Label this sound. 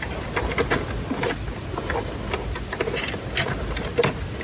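plastic handling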